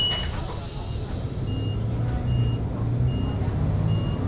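City bus engine running inside the cabin, growing louder as the bus pulls away about two seconds in. A rapid high warning beep stops just after the start, then a softer short beep repeats about every 0.8 seconds.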